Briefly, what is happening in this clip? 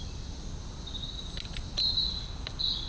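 Scattered sharp clicks of a carrion crow's beak pecking at food in a plastic feeder dish, over faint chirps and short warbling phrases from small songbirds and a low steady background noise.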